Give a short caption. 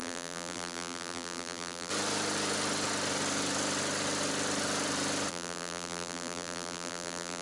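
Lawnmower engine pull-started on gasoline with about 15% vegetable oil mixed in: a few short pulls.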